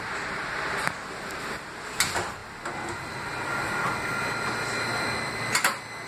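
Interior of a 2005 Kinki Sharyo light rail car coming to a stop at a station platform: steady running noise, a few sharp clunks about a second, one and a half and five and a half seconds in as the sliding doors work, and thin steady high tones from about two and a half seconds in.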